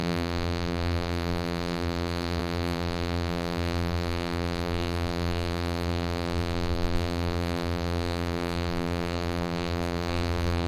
蓬萊溪生態園區, Nanzhuang Township - Ecological protection area
Ecological protection area, Cicadas, Insects, The sound of birds, Traffic sound, Binaural recordings, Sony PCM D100+ Soundman OKM II